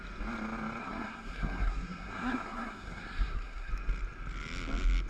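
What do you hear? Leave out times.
Yamaha YZ125 125 cc single-cylinder two-stroke motocross engine ridden hard on a dirt track, its revs climbing and falling back over and over as the rider accelerates and shifts, heard from the rider's helmet. Wind rumbles on the microphone underneath.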